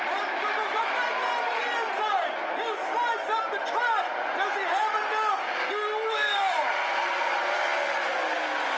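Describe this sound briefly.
Several 360 sprint cars' V8 engines racing on a dirt oval. Their pitch keeps rising and falling as they pass, accelerate and lift, with overlapping engines and no break.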